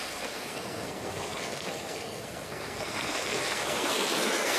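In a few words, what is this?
ocean waves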